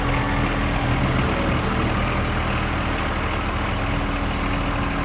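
John Deere backhoe loader's diesel engine running steadily while the rear backhoe digger is being worked.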